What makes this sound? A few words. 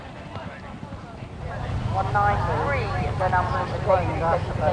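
horse hooves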